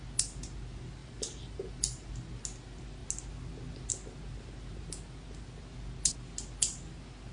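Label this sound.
magnetic balls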